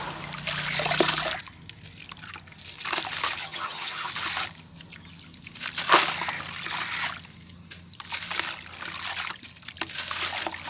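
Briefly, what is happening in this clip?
Hands crumbling and squeezing lumps of dry sand-cement under muddy water in a tub.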